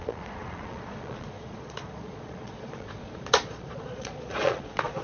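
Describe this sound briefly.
Scattered clicks, crinkles and rustles of a CD's plastic packaging being handled and picked at to get the wrapping off, with a few sharper clicks among them. A faint low hum comes and goes underneath.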